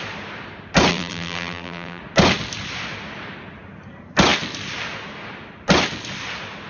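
An FAL-pattern battle rifle fires four single shots about one and a half to two seconds apart. Each loud crack is followed by a long fading echo.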